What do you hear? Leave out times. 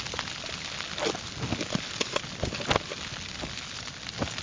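Rain pattering steadily on the fabric of an ice-fishing tent.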